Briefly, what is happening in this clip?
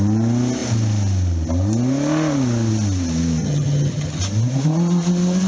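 Suzuki Jimny's engine revving hard.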